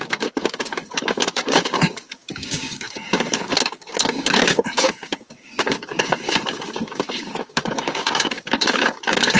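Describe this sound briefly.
A set of keys jangling and scraping as they are used to pry and cut open a cardboard-and-plastic action figure package. The packaging gives irregular crinkles, clicks and cracks.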